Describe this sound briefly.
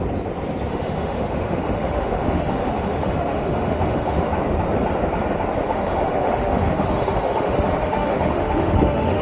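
A train rolling slowly along the station tracks: a steady rumble of wheels on rail.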